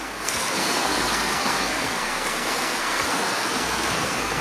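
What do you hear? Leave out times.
Small Mediterranean waves breaking and washing up a sandy beach.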